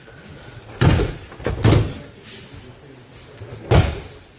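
Bodies hitting foam dojo mats as aikido partners are thrown and take breakfalls: a loud thud about a second in, two more just before two seconds, and another near four seconds.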